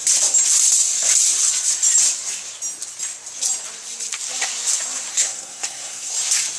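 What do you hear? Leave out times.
Rapier blades striking and clicking against each other in irregular exchanges, with two flurries of rapid contacts, over a low murmur of onlookers' voices.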